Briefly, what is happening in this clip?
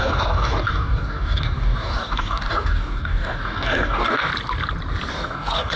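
Kayak paddle strokes: the blades swishing and splashing through calm river water, with dripping between strokes. A few sharp knocks.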